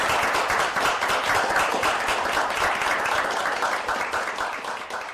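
Applause, a dense patter of many hands clapping, that fades out near the end.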